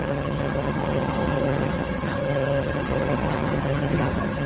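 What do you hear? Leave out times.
Steady machine drone with a constant whine, from running machinery.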